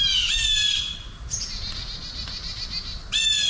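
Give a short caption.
Blue jay giving harsh, squawking calls, about a dozen in ones and twos.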